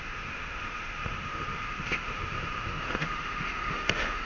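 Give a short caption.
Steady mechanical hum with a high whine from the car-transporter truck with lift tables, broken by a few light clicks.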